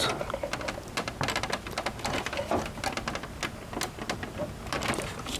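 Hands working a plastic cable connector onto the back of a DVD-ROM drive inside a desktop computer case: scattered small clicks, taps and rustles, with one sharper click about three seconds in.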